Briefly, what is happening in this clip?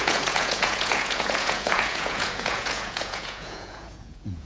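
Studio audience applauding.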